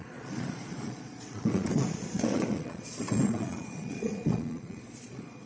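Automatic N95 cup-mask production machine running: irregular mechanical clunks and clatter over a steady high hiss.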